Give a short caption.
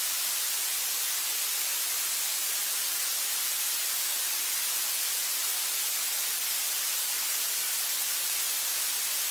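Steady static hiss with a faint low hum underneath, no voices or events.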